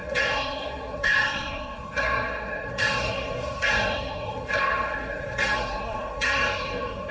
Gyumri, Arménie - Gyumri bells
During the beginning of the Liturgy of Preparation, bells are ringing. The Deacon rings it by chiming, using ropes. Here in Gyumri, it's an extremely bad chiming. We can understand it by the fact the beautiful old bells were destroyed during the 1988 earthquake.